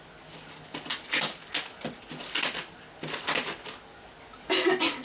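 Irregular sharp crackles and rustles of plastic wrapping being handled as a doll box is unwrapped and opened, the loudest cluster near the end.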